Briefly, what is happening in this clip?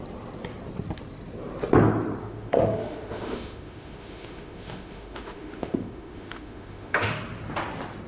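Cardboard phone box being handled on a table: a handful of separate sharp knocks and taps as the box and its lid are set down and moved and the phone is lifted out of its tray.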